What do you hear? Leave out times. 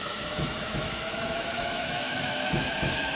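A 15-car E231-series and E233-series electric multiple unit pulls away and accelerates. Its traction motor whine rises steadily in pitch, the wheels clack over rail joints faster and faster, and there are a few short hisses.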